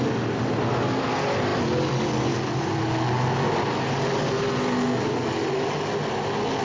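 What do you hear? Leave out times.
Several dirt-track stock car engines running hard around the oval together, their overlapping engine notes rising and falling as the cars go by.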